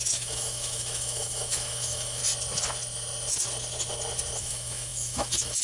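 Small metal clicks and taps of ring gear bolts being handled and threaded by hand into a differential's ring gear and carrier: a single click about half a second in, another about three and a half seconds in, then a quick run of clicks near the end.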